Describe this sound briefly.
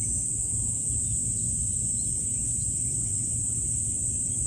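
A steady, high-pitched chorus of insects in the trees, over a faint low hum.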